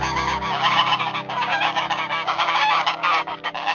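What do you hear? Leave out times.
A flock of geese honking continuously, over the held last chord of a jazz piano and bass track that slowly fades away.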